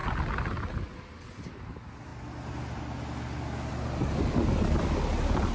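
Carrier central air conditioner's outdoor condenser unit running, its fan blowing air up through the top grille with a steady low hum. The air noise grows louder through the second half.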